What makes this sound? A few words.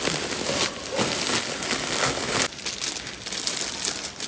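plastic bags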